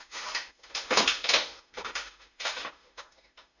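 A small plastic toy figure and its packaging handled in the hands: a sharp click at the start, then several short bursts of crinkling and clicking with brief pauses between.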